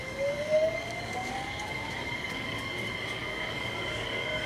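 JR West 321 series electric train's Hitachi IGBT VVVF inverter and traction motors whining as the train accelerates: a tone rising steadily in pitch over a steady high tone, with a second rising tone starting near the end.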